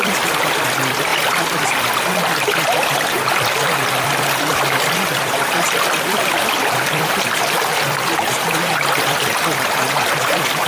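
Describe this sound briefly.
Continuous running water like a babbling stream, full of small splashes and trickles, with a low hum underneath.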